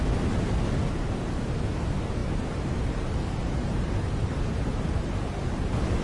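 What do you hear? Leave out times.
Rushing white water of a waterfall pouring over rapids: a loud, steady wash of noise.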